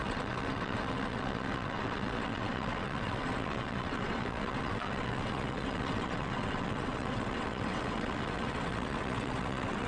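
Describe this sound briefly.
Utility bucket truck's engine running steadily, with a few light knocks over it.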